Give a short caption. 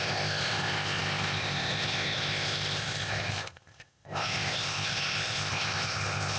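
Scroll saw running steadily as its blade cuts a thin piece of light walnut, with a constant motor hum under the cutting noise.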